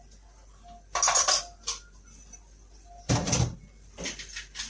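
Clatter of a clear blender cup being handled at the sink, then a short knock about three seconds in as it is set down onto a personal blender's motor base.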